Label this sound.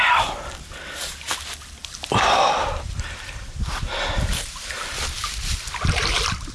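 breathing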